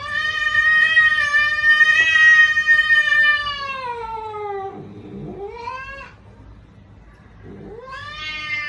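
Domestic cat yowling: one long drawn-out yowl that sags in pitch at its end, a short rising call, then another long yowl starting near the end.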